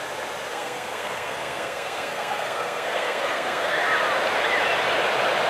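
Ballpark crowd noise: a steady hum of many voices with a few faint individual shouts, slowly swelling toward the end.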